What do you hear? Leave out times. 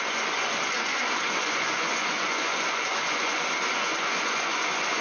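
Metal lathe running with an off-centre steel block spinning in its four-jaw chuck as it is bored, giving a steady dense machining noise.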